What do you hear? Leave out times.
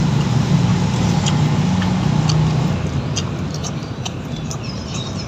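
Close mouth sounds of a man chewing spicy papaya salad, with scattered small clicks and smacks.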